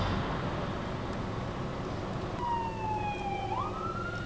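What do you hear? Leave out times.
Steady low hum and hiss inside a parked car's cabin.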